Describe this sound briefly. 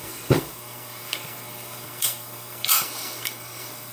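Green soft-faced mallet tapping a VF48 turbocharger's center section down into its cast-iron turbine housing: two quick runs of five or six blows.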